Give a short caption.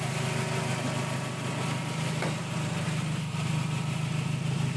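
Toyota 2.2-litre four-cylinder engine, fitted with an open cone air filter and a heat-wrapped exhaust header, idling steadily and loudly.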